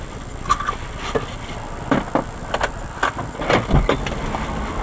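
About a dozen small clicks and knocks scattered over a few seconds, the loudest about halfway through and near the end, over a faint steady high-pitched whine.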